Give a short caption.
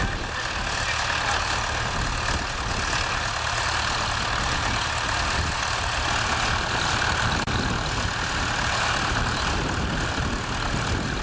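Vintage tractor engines running under load while ploughing.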